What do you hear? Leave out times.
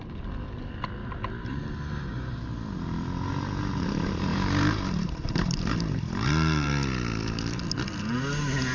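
Several enduro dirt-bike engines revving hard and repeatedly, the pitch rising and falling as the riders gas and back off on a soaked, slippery mud climb.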